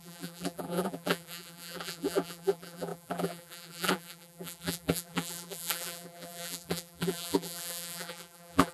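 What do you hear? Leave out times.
Paper and card being handled: irregular rustling, crinkling and light taps as hands press and smooth glued paper down onto a board.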